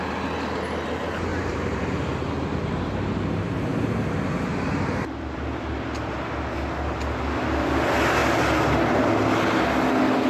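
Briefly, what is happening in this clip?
City street traffic: vehicle engines and tyre noise as a city bus and cars pass close by, swelling and fading with each passing vehicle.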